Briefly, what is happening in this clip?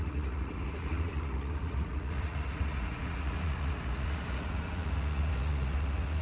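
GMC truck's engine running steadily, heard from inside the cab as the truck drives slowly, with a constant low drone and road noise.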